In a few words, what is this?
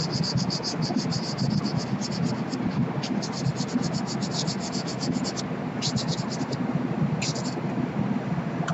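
pencil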